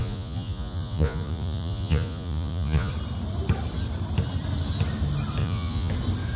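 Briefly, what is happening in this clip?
A basketball bouncing on a concrete court.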